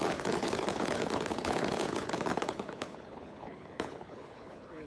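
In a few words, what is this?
firework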